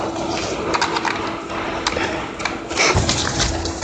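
Scattered light clicks and taps over a faint steady hum, with a louder low bump about three seconds in.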